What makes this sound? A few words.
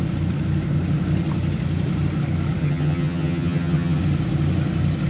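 engine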